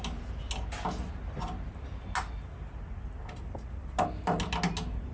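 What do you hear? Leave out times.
Light, scattered clicks of a screwdriver working the plastic thermostat dial of an electric water heater's lower element as the dial is turned.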